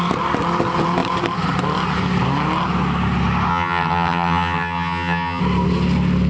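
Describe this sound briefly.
Drift cars running on a short track: engines revving up and falling back again and again, with tyres skidding.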